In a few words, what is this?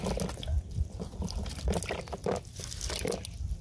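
cast net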